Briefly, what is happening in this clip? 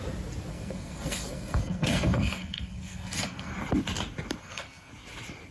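A steady low hum with scattered knocks and clicks.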